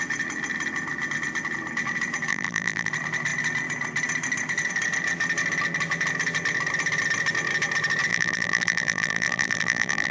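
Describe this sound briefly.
Suzuki GT250 X7's two-stroke parallel-twin engine idling steadily, with a steady high-pitched tone running through it.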